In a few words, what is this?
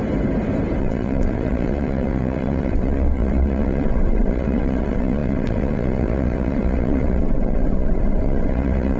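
vehicle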